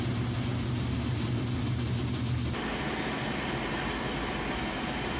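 Corn mill grinding nixtamalized blue corn into masa: a steady machine hum with a grinding hiss over it. About two and a half seconds in it changes to a quieter, duller steady machine noise.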